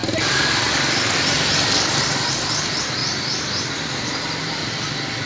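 A small engine running steadily.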